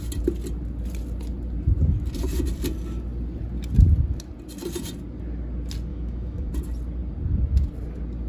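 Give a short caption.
Kitchen tongs clicking and scraping against a Ninja Foodi Grill's perforated air-crisp basket as roasted potato wedges are picked out, with a few dull knocks from handling the pot.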